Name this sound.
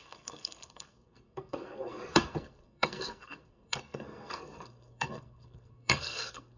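pot stirring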